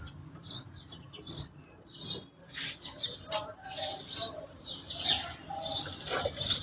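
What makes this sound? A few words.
birds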